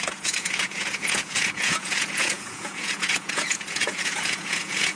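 Wire brush scrubbing an exposed, rusty water pipe in quick, irregular scraping strokes: the pipe is being cleaned ahead of a leak repair clamp.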